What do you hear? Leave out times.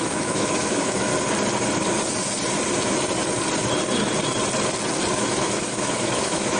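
Steady hissing and rumbling of a large pot of dried red chillies tempering in hot oil over a gas burner.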